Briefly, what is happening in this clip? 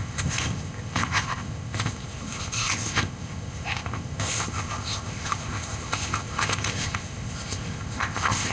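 Hands handling a cardboard gift box and the metal lighter insert inside it: scattered light taps, clicks and scrapes at irregular intervals.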